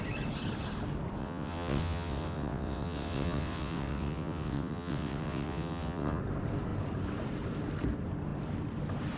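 Steady low rumble of wind on the microphone, with water lapping at the plastic hull of a small jon boat and a few faint clicks.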